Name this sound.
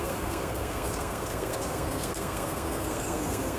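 outdoor ambience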